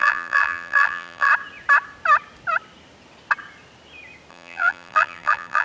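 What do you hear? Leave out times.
Wild turkey yelping.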